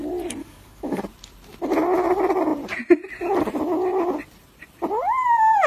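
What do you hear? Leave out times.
Cats growling over food held in the mouth.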